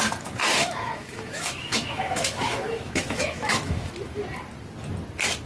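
Scattered sharp knocks and clanks from metal parts of a scrapped refrigeration unit being handled, the loudest about half a second in.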